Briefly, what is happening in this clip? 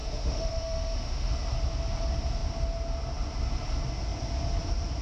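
NS Mat '64 Plan V electric multiple unit running at speed, heard from inside the carriage: a steady rumble of the wheels on the track with a thin whine that rises slowly in pitch as the train gathers speed.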